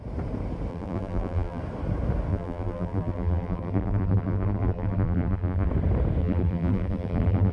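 Wind rumbling heavily on the microphone over the wash of surf breaking and running up a pebbly beach; the sound cuts in abruptly at the very start.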